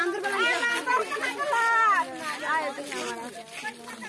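Several women's and children's voices talking and calling out over one another, with one voice rising loudest about two seconds in.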